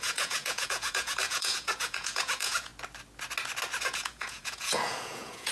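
Fine-toothed hobby razor saw cutting through a plastic model aircraft fuselage with quick rasping back-and-forth strokes, thinning out about halfway as the last of the cut goes through to part off the nose section.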